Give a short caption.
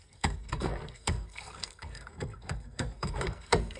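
Hands scrubbing a plastic air fryer basket and its crisper plate with a sponge in soapy water in a stainless-steel sink, water sloshing and splashing in uneven bursts.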